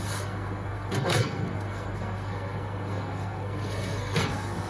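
Oven rack handling: a short clatter about a second in as a silicone cake pan is set on the metal wire rack, then a sharp knock near the end as the rack is pushed back into the oven. A steady low hum runs underneath.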